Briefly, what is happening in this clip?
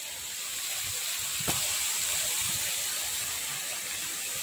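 Steady rushing hiss of a high waterfall plunging into a gorge, heard from the cliff top, with a few faint clicks.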